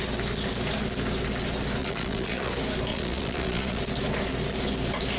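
Food sizzling on a hot cooking surface: a steady crackling hiss with scattered small pops, over a steady low hum.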